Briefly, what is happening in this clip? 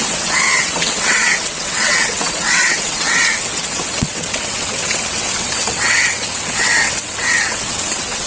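Steady rain falling, with a crow cawing in short runs of three to five caws several times.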